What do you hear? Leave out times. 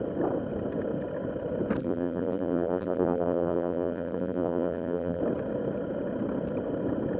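Riding noise picked up by a bicycle-mounted action camera: a steady rumble of tyres on asphalt and wind on the microphone, with a few sharp clicks.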